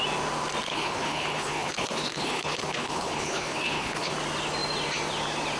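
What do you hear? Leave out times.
A pet rat crunching a Cheerio: faint, sharp little clicks in quick irregular clusters. Faint high chirping and a low steady hum sit behind.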